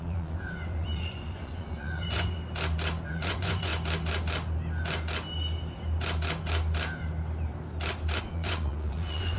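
Canon EOS 6D Mark II DSLR shutter firing in short bursts of several rapid frames, about five bursts, over a steady low hum. Small birds chirp faintly between the bursts.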